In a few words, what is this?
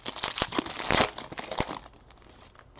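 card pack wrapper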